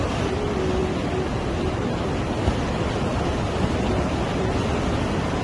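Sea surf breaking and washing over coastal rocks: a steady, continuous rush of waves.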